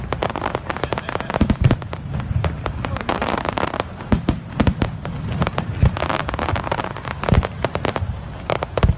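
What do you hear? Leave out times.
Fireworks display: a fast, irregular run of sharp bangs from bursting shells, a few much louder than the rest, over a steady crackle and rumble.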